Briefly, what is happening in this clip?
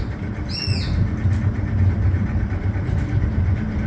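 Steady low background rumble.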